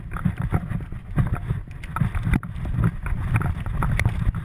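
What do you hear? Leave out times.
Mountain bike ridden fast down a dirt singletrack: a steady rumble of wind on the microphone riding with the bike, broken by quick irregular rattles and knocks as the bike jolts over the bumpy ground.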